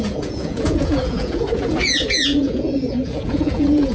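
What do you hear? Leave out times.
Domestic pigeons cooing continuously in low, warbling calls.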